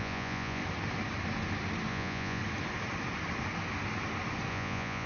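Torrential rain falling steadily, an even hiss with no let-up.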